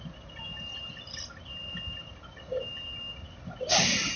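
Heavy truck's warning beeper sounding a steady string of high beeps, each about half a second long, while the truck and crane trailer maneuver round the bend. Near the end comes a short, loud hiss.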